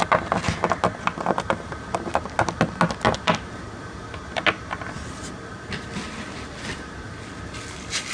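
A small plastic Littlest Pet Shop bunny figure tapped along a wooden tabletop to make it walk, in quick, irregular clicks for about four seconds, then a few scattered taps.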